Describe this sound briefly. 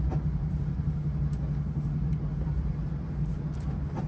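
XPT diesel train's engine running with a steady low drone.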